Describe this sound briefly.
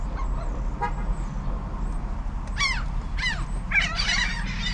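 A flock of laughing gulls calling in four short bursts of chattering calls, with quieter stretches between.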